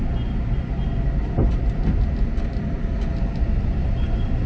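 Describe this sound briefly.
Electric commuter train running with a steady rumble.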